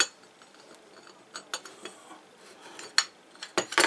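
Metal parts of a Wolfcraft universal drill holder clinking and knocking as they are handled and fitted together: a few separate clicks, then a louder cluster of knocks near the end.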